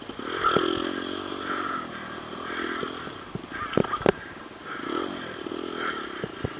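Dirt bike engines revving up and down in waves, with a few sharp cracks in between.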